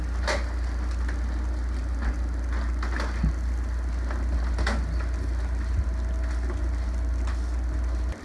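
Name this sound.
rumble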